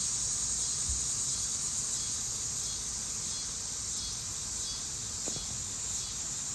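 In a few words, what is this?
insects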